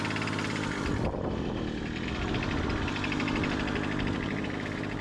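Small 50 cc motorcycle engine running steadily while the heavily loaded bike is taken up a slope without being ridden.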